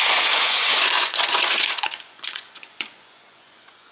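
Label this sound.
plastic bag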